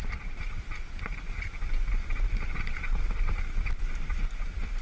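Wind rumbling on the microphone of a camera carried on a mountain bike being ridden over grass, mixed with the bike's rattles and a sharp click about a second in.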